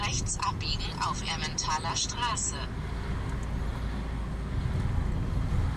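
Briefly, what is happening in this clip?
Car engine and tyre noise heard from inside the cabin while driving slowly through city streets, a steady low rumble.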